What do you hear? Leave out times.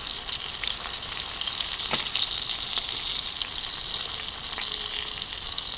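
Fish fillets frying in hot oil in a pan over a wood fire.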